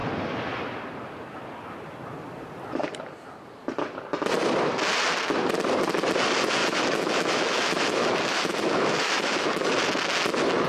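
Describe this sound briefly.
Aerial fireworks.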